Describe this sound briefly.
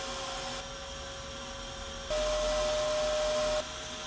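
CPAP blower fan on a VzBoT 330 3D printer running at stepped power settings.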